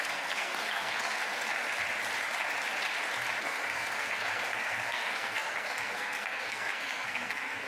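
Audience applauding in a hall, a steady dense clapping that begins to taper off near the end.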